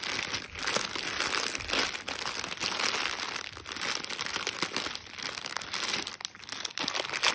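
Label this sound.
candy wrapper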